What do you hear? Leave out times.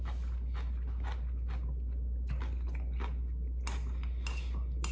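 A person eating instant ramen noodles close to the microphone, over a steady low hum.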